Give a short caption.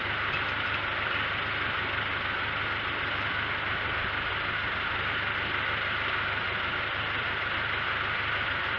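Antique tractor engine idling steadily as the power unit for a circle sawmill.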